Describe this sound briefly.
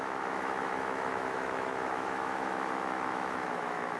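Paramotor engine and propeller running steadily in low flight, the engine pitch rising and falling a little several times.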